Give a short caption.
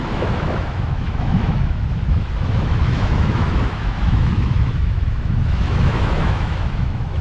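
Small waves washing in and out on a beach.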